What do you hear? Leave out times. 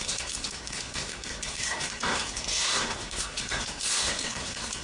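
Rapid, irregular clicking of soroban (Japanese abacus) beads flicked up and down by fingers, from several abacuses at once.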